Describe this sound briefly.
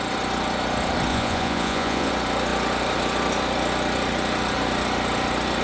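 Predator 3500-watt portable generator (model 4375) being started: a few clicks and clatters.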